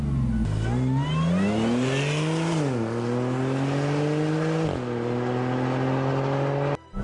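Audi S4's supercharged 3.0 V6, APR-tuned with a Milltek Race half-line exhaust, accelerating hard: the revs drop briefly, then climb steeply, with two quick upshifts about two and a half and four and a half seconds in, each followed by a fresh rising pull. The sound breaks off abruptly for a moment near the end.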